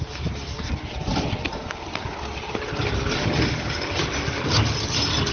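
Peterbilt 520 McNeilus ZR garbage truck's engine running close by, a steady low rumble.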